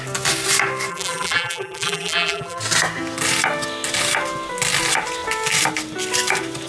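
Chef's knife chopping onion on an end-grain wooden cutting board: sharp knocks of the blade on the board, about two a second, keeping a steady rhythm.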